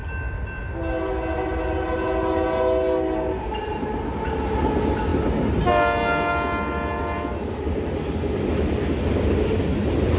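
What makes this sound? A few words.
freight train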